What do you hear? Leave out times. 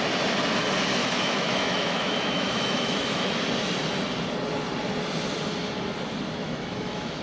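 Jet airliner engine noise from a Skymark Airlines Boeing 737-800 landing, a loud even rush.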